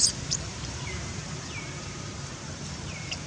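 Outdoor ambience with a steady low rumble and several short, falling high chirps, plus a brief rustle at the very start.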